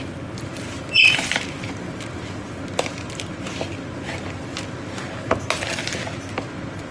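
Hands kneading a wet croqueta mixture of ground ham, egg and breadcrumbs in a plastic bowl: soft squishing and patting, with a few sharp clicks and a short high squeak about a second in, the loudest sound.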